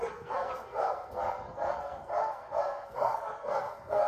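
A dog barking steadily and repeatedly, about two barks a second.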